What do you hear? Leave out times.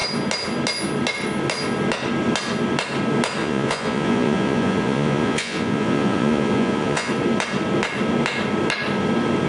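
Hand hammer striking a red-hot steel sword blade on an anvil.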